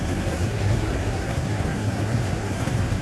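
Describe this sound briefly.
Shallow, boulder-strewn mountain river rushing through rapids, a steady noise of white water.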